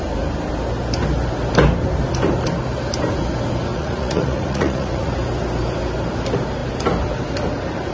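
Uncoiling machine running, its motor drive giving a steady hum, with scattered short clicks and clunks, the loudest about one and a half seconds in.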